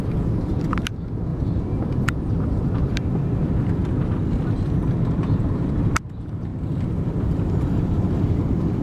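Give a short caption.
Steady rumble of a jet airliner's engines and rushing air heard inside the cabin on final approach, coming down onto the runway.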